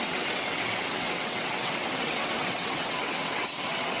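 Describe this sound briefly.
Container freight train rolling past at close range, a steady rumble of steel wheels on rail with occasional clacks and brief, thin wheel squeals.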